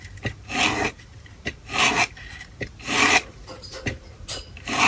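Repeated rasping strokes across paper, one about every second, each lasting a fraction of a second.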